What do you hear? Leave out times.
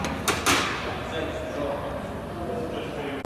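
Hand metalworking on a curved aluminium strip.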